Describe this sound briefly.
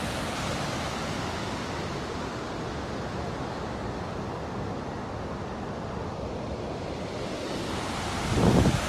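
Steady rushing roar of Steelhead Falls, a wide waterfall pouring into a churning plunge pool.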